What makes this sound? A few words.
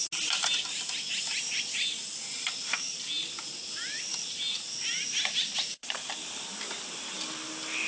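bird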